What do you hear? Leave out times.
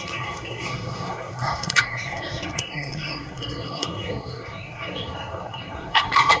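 Hens in a backyard pen giving faint calls and chirps.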